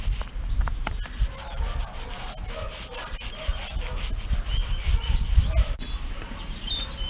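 Mini paint roller rolled back and forth in uneven strokes over a sand-coated gunwale, rubbing across the grit as it lays on gloss paint.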